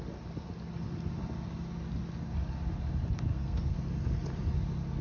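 Wind buffeting the microphone: a low, uneven rumble that rises and falls, with a few faint ticks near the middle.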